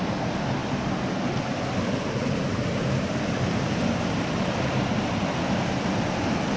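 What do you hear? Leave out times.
Creek water rushing steadily through a narrow rock gorge, churning white as it pours into a pool below.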